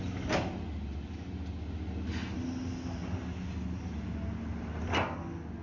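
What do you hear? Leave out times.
Diesel engine of a CAT hydraulic excavator running steadily, loading soil into a dump truck.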